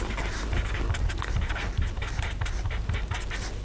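Pen writing on paper: faint, irregular scratching of the pen strokes.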